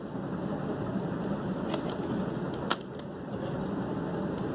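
Steady mechanical whir in the background, like a running fan, with one sharp click about three seconds in and a few faint ticks just before it.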